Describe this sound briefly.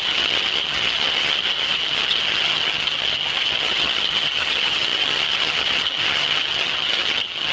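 Rain falling steadily, a loud, even hiss that does not let up.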